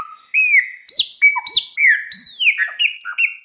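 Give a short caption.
Chopi blackbird (pássaro-preto) singing.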